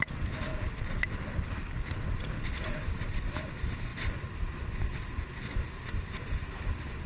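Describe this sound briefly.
Wind buffeting a chest-mounted GoPro HD2's microphone and the steady rumble of a bicycle riding fast on city pavement.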